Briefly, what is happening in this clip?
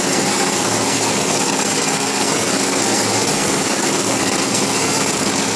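Tajima multi-head embroidery machine stitching caps, running loud and steady.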